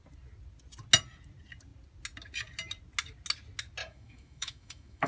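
A sharp metal clink about half a second in, then scattered light clicks and taps: glazed bacon-wrapped onions being handled on a toaster oven's metal tray and wire rack and on a plate.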